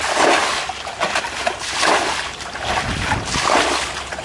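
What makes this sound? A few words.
bucket bailing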